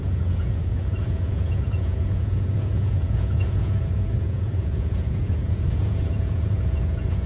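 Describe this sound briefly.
Boeing 787-8 heard from inside the cabin while it rolls along the runway for takeoff: a loud, deep, steady rumble of engines and wheels, with a faint steady whine above it.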